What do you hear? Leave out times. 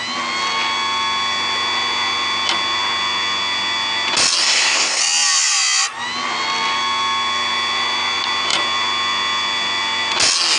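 Homemade automatic band saw blade sharpener running.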